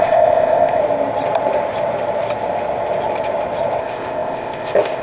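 Steady background hum with a light click about one and a half seconds in, then a single sharp smack near the end: a baseball pitch popping into the catcher's mitt.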